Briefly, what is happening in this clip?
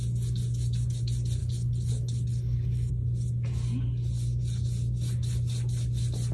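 Paintbrush loaded with watercolor rubbing back and forth across paper in quick, uneven strokes, a soft scratchy brushing, over a steady low hum.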